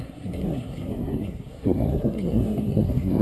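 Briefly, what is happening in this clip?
Mountain bike riding on a dirt trail, heard from a GoPro mounted on the bike or rider: wind rumbling on the microphone over the rattle and clatter of the bike on rough ground, with a few sharp clicks.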